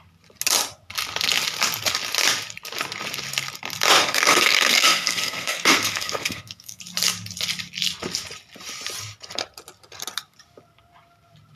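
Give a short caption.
Black plastic parcel wrapping and packing tape being torn and crinkled open by hand: irregular bursts of ripping and rustling.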